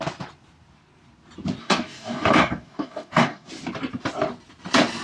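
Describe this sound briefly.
Plastic DVD cases clacking and knocking together as they are handled and sorted.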